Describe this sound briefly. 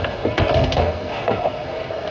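Scattered light clicks and rattles of hands handling a loose plastic console tray and its wiring connectors, over a steady faint hum.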